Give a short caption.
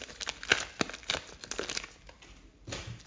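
Pink slime being stretched, folded and squeezed by hand, giving a run of sticky crackles and small pops.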